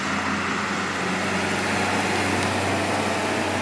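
Fire truck engine running as the truck approaches, a steady low drone with road noise.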